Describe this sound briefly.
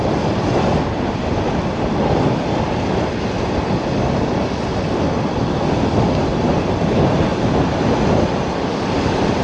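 Car driving along a paved road.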